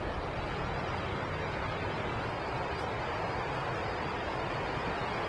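Steady roar of heavy ocean surf breaking on a beach, with wind rumbling on the microphone.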